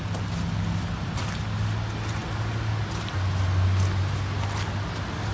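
Footsteps on a wet gravel and mud driveway, a few soft crunching steps, over a steady low hum and the hiss of rain.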